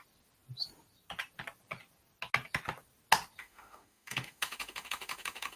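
Typing on a computer keyboard: scattered single keystrokes, then a quick run of keystrokes from about four seconds in.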